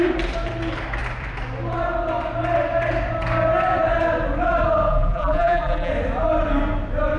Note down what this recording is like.
singing guys in the streets of Gijon